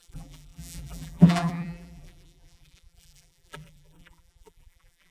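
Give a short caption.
Rolls of baler twine being handled in the twine box of a Gehl 1475 round baler: scattered knocks and rustles.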